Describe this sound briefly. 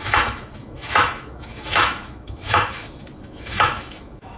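Kitchen knife chopping watermelon on a cutting board.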